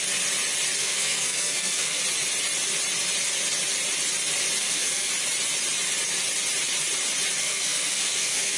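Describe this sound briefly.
Top-loading washing machine filling.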